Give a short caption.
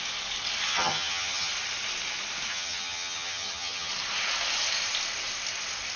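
Masala-coated fish pieces frying in hot oil in a frying pan: a steady sizzle as more pieces are laid in, with a few sharp crackles of spattering oil.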